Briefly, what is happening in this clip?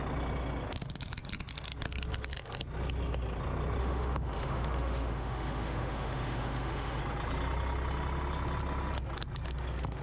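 Truck engine running steadily while the truck's wheel rolls onto plastic children's toys, with several short bursts of cracking and crunching as the toys break under the tyre.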